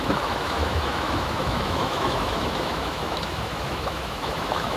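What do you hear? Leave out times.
Sea waves washing against the rocks at the foot of a sea cliff.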